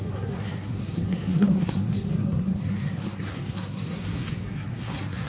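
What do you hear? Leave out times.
Wet hands rolling and patting a soft mixture of minced pork and soaked bread into meatballs: faint squishing and patting, with a few sharp clicks, over a steady low hum.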